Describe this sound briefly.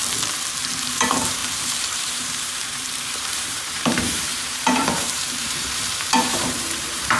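Diced aubergine and onion frying in a metal pot on medium heat with a steady sizzle.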